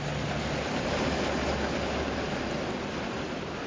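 Combine harvester running steadily while cutting grain, a dense, even machine noise with a low hum under it.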